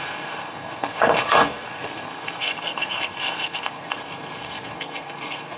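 Small handling noises at a fly-tying bench: a few light clicks and then one sharp click about a second in, followed by faint scattered rustles and taps.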